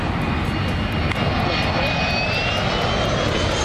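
Beriev Be-200 amphibian's two turbofan engines as the plane flies low overhead: a loud steady rumble with a whine that rises in pitch through the second half.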